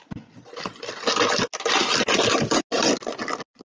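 Food packaging rustling and crinkling as it is opened by hand, heaviest from about a second in until shortly before the end.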